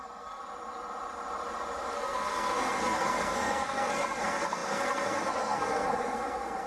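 Leo Express Stadler FLIRT electric multiple unit passing through the station without stopping. Its rumble and rushing noise build to a peak about two and a half to four and a half seconds in as it goes by, then fade.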